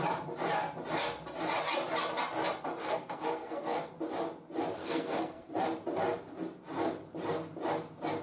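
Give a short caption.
Body-filler cheese grater file rasping over partly cured fiberglass-reinforced body filler, in quick, rhythmic strokes. It is shaving off the excess while the filler is still soft enough to cut, before it hardens too much to sand.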